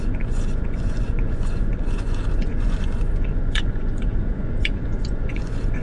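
Sucking and slurping on a milkshake straw that is split and lets air in, heard as a run of short, quiet mouth and straw noises with a sharper click about three and a half seconds in. A steady low hum sits underneath.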